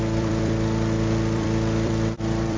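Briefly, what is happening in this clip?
Engine-driven inflator fan running steadily, blowing cold air into a hot air balloon envelope during cold inflation, with a few short breaks.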